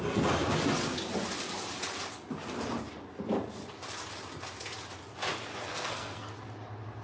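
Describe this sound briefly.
Irregular knocks, bumps and clatter of a person moving about and handling things.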